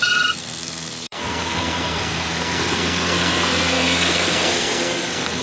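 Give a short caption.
Motorcycle ride on a rough, muddy road: the engine runs under heavy wind and road noise as trucks pass close by.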